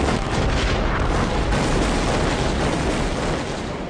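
Cannon fire and explosions from a sea battle: a dense, continuous rumble of blasts that slowly dies away near the end.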